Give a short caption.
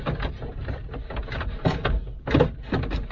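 Hands working a board out of a car's dashboard: plastic and wood parts rubbing, scraping and knocking, with irregular clicks and clunks.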